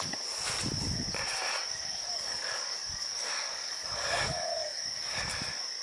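Steady high-pitched insect chorus, with soft footsteps through grass now and then.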